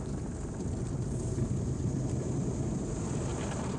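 Tunnel car wash machinery spraying soap foam onto the car, heard from inside the cabin: a loud, steady noise, mostly low.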